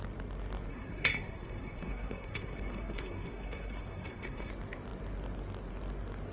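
A single sharp click about a second in, followed by a few faint scattered ticks, over a steady low hum.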